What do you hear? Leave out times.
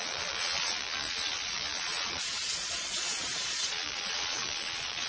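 Glass bottle factory noise.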